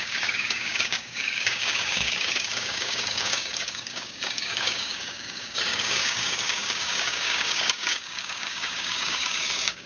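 Battery-powered Trackmaster toy engine (Whiff) running: its small motor and gearbox whir while the plastic wheels rattle over the toy track. It gets louder and brighter about six seconds in and stops abruptly at the end.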